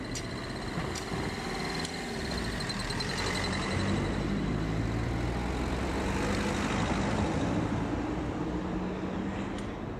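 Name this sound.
car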